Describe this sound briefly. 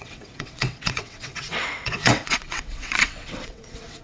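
Small clicks, taps and rubbing of a diecast model car's metal body and plastic parts being handled and pressed together by gloved fingers. There are two busy spells of clicking.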